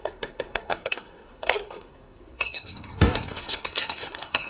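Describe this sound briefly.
A spoon clinking rapidly against the inside of a glass jar of water as a powder is stirred in.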